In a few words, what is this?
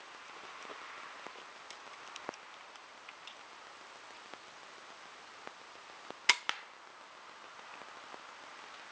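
crossbow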